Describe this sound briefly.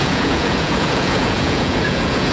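Freight train of open-top hopper cars rolling past: a steady rumble and clatter of steel wheels on rail, with a faint high wheel squeal.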